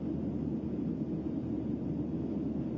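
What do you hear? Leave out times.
Steady cabin noise inside a Boeing 737-700 on approach with its flaps extended: an even, low rush of engines and airflow that does not change.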